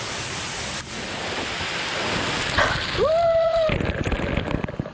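Waterfall water pouring and splashing over a man's head, with a long yell from him a little under three seconds in, at the cold water.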